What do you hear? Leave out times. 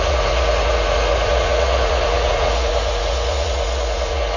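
Small benchtop belt sander running steadily with a constant motor hum, a screwdriver being ground on its belt.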